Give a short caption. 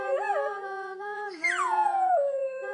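Schnauzer howling ('singing'): a long howl settles on a held note and trails off.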